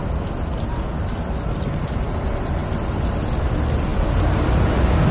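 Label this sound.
dripping water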